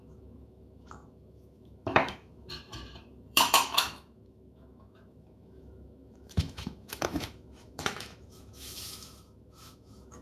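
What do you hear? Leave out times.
Metal spoon clinking and scraping against a stainless steel bowl and a tin can as canned peas and dry toppings are added to a salad: scattered clinks and short rustling bursts.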